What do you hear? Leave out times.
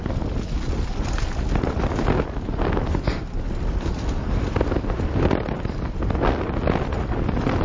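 Wind buffeting the action-camera microphone at riding speed, over the constant rattling and clattering of a Santa Cruz Bronson mountain bike descending a rough trail.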